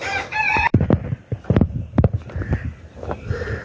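A rooster crowing, cut off abruptly about a second in, followed by scattered clicks and knocks.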